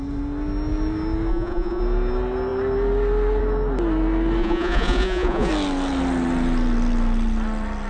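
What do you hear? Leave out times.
Porsche 991.1 GT3's 3.8-litre flat-six through a titanium cat-back exhaust, pulling hard with the engine note climbing steadily.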